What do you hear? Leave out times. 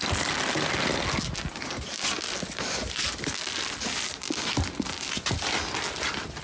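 Irregular crunching and rustling with a scatter of sharp clicks: footsteps on dirt and concrete, with a phone being handled while its user walks.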